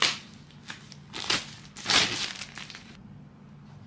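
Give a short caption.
Cardboard and paper packaging being handled and unwrapped.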